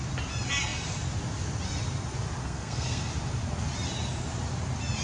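A few short high-pitched animal calls, the clearest about half a second in, over a steady low rumble.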